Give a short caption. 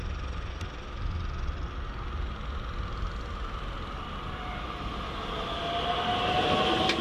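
National Express Bombardier Talent 2 (class 442) electric multiple unit approaching and running in past the platform.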